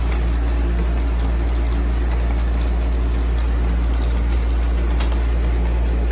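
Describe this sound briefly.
Model freight train rolling along the layout track: a steady low hum and rumble of the locomotives and wheels on the rails, with a few faint clicks.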